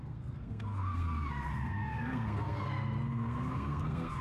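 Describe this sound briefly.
Nissan Silvia drift car's engine revving up and down over and over through a drift run, with the tyres squealing and skidding, heard from inside the cabin.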